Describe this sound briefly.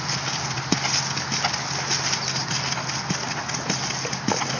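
Hoofbeats of a horse trotting on grass, soft irregular thuds over a steady high hiss.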